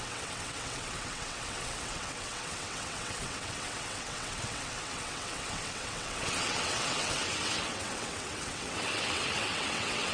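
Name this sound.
rain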